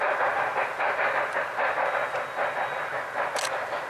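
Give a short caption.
Articulated 2-6-6-2 steam locomotive working hard under load, its rapid exhaust chuffing growing steadily louder as it approaches. A few brief sharp clicks sound over it.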